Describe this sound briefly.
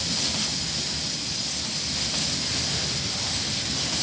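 KiwiRail coal train's container wagons rolling past close by: a steady, loud rumble of steel wheels on the rails, with a few clicks over rail joints, just after the DFT-class diesel locomotive has gone by.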